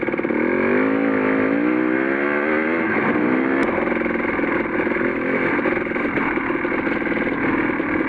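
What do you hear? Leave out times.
Enduro dirt bike engine running at low speed.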